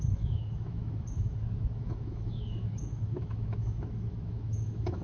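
Birds chirping: short high chirps repeat every second or two, with a couple of downslurred whistles, over a steady low rumble. A few faint clicks come as a handle is fitted to a portable fridge.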